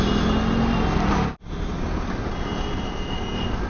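Motorcycle riding noise from the rider's position: a KTM 390 Adventure's single-cylinder engine running in slow traffic with a steady drone. It cuts off abruptly about one and a half seconds in, then gives way to steady engine and wind noise at road speed.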